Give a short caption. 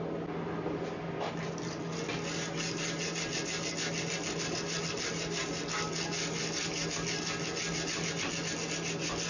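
A metal tool scraping debris and lime scale out of the water jacket of an AC 2-litre aluminium engine block. A few strokes come first.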